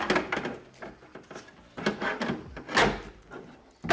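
Window regulator mechanism being wrestled out of a Fiat Punto 199's door shell: irregular plastic and metal knocks and rattles against the inner door panel, the loudest about three seconds in and again near the end.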